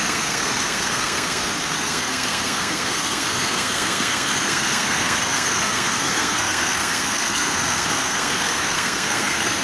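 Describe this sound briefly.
Floodwater pouring over a low ledge in a brick channel into churning white water below: a steady, even rush.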